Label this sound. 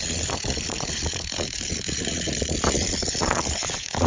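wind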